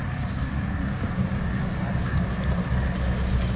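Steady low rumble with a faint constant high whine above it and a few light ticks.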